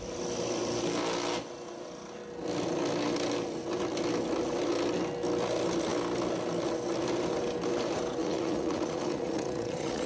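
Drill press running a quarter-inch bit through a carbon fiber chassis plate, drilling a row of holes and dragging the bit sideways to join them into a slot, over a steady motor hum. The cutting eases off briefly about one and a half seconds in, picks up again, and stops suddenly at the end.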